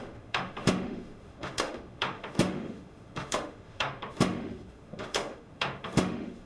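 Chiropractic drop table's pelvic section clacking down again and again, about once a second, under hand thrusts on the low back and sacrum.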